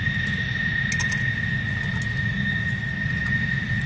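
Steady high-pitched whine over a constant low rumble, typical of jet-turbine machinery running on an aircraft flight line.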